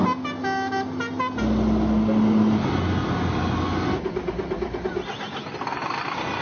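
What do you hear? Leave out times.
Heavy diesel trucks driving past with their engines running, and truck horns sounding.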